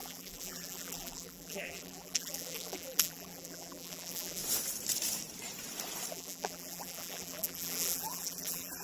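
Small lake waves lapping faintly on a pebble shore, with distant voices now and then and a few sharp clicks, the sharpest about three seconds in.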